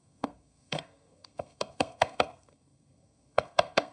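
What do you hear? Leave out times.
A craft knife chopping down onto a wooden tabletop: about a dozen sharp knocks in two bursts.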